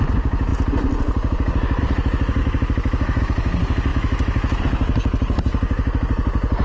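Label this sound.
motorcycle engine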